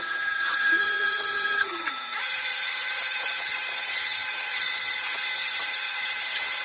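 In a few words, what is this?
wood lathe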